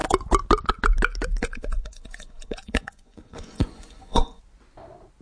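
Beatboxed mouth imitation of thick smoothie glugging into a glass as it is poured: a quick run of wet pops that slows and fades over about three seconds. Two clicks follow, the second one sharp and loud.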